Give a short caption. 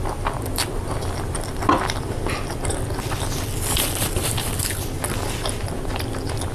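A person chewing a mouthful of black bean sauce noodles, a steady run of small wet mouth clicks.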